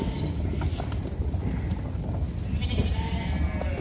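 Sheep bleating a few times over a steady low rumble.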